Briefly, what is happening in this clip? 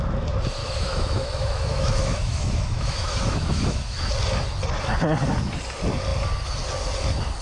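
Wind buffeting a bike-mounted camera microphone and tyres rolling fast over the track surface as a BMX bike is ridden around the track. A steady higher buzz runs under it and cuts out briefly a few times.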